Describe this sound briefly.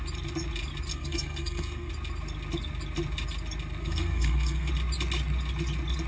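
Volvo BM 430 tractor's diesel engine running steadily under load while pulling a plough, heard from inside the cab.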